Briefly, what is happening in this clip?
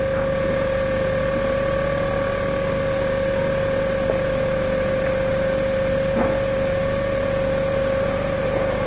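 A steady hum: one held tone with fainter overtones above it, and a few faint clicks scattered through it.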